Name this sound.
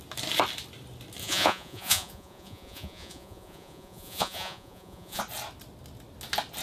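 knife chopping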